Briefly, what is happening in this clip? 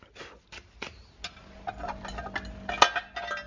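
Handheld electric drill boring a twist bit through a metal part of an antique charcoal iron clamped in a vise.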